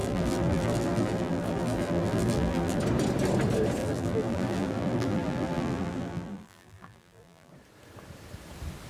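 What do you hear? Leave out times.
A small 4x4 driving over a rough forest track, heard from inside the cabin. After an abrupt change it gives way to the knocks and clicks of fishing gear being handled at the vehicle's open tailgate, over a thin steady high tone.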